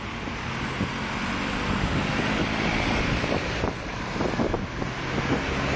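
Wind buffeting the microphone of a moving car, over the car's engine and road noise; the gusts grow choppier near the end.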